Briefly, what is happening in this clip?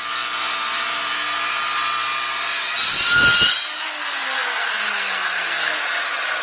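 Sears Craftsman circular saw with a 22-tooth carbide blade.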